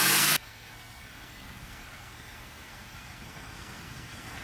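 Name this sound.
truck engine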